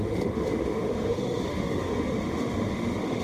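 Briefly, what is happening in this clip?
Steady roar of a propane burner firing under a crawfish boiler, heating the pot of seasoned water and crawfish back toward a rolling boil.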